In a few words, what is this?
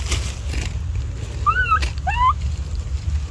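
animal call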